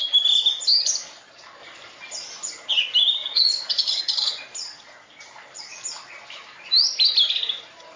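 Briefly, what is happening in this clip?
Tledekan songbird singing.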